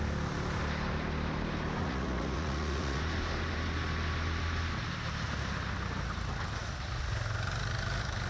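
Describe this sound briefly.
Go-kart engine running hard at racing speed, heard close up from on board the kart. The engine note drops and picks up again several times as the kart goes through corners.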